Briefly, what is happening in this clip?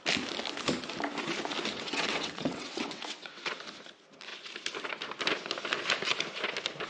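Cardboard box being slit open with a knife and its flaps pulled back: irregular scraping, tearing and rustling of cardboard, with many sharp clicks and crackles. Plastic air-pillow packing crinkles as it is handled.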